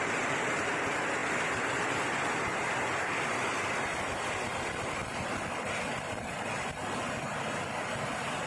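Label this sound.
firecrackers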